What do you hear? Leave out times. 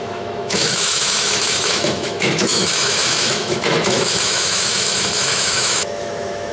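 MIG welder arc crackling and hissing as steel brackets are tack-welded and welded.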